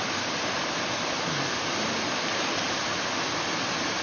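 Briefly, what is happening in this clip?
Waterfall plunging into a rock pool: a steady, even rush of falling water.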